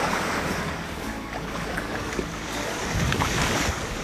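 Small waves washing in the shallows, with wind rumbling on the microphone.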